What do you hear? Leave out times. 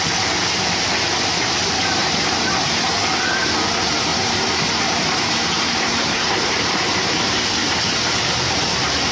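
Loose coal sliding and pouring off the raised tipper body of a dump semi-trailer in a steady, unbroken rush, with the truck's engine running underneath.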